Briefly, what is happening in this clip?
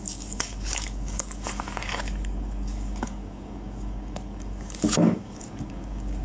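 Hands tearing open and crinkling the plastic film wrappers of soap bars, in scattered crackles and rips.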